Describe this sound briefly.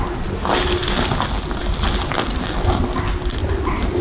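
A crusty white bread loaf being torn apart by hand, its crust crackling and crunching in two bouts.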